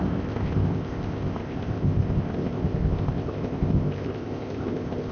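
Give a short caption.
Wind rumbling and buffeting on the camera microphone, an uneven low rush over a steady hiss.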